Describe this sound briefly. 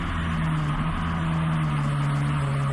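1977 Lola T440 Formula Ford's 1600 cc four-cylinder engine at racing revs, heard from the cockpit.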